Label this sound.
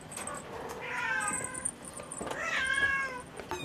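kitten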